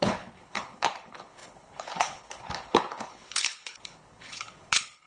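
About ten irregular sharp plastic clicks and knocks as a black hard case and a Glock 17 BB pistol are handled.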